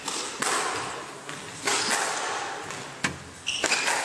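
Squash rally: a squash ball cracking off rackets and the court walls, several sharp hits each followed by a short echo. Brief squeaks, likely court shoes on the hardwood floor, come near the end.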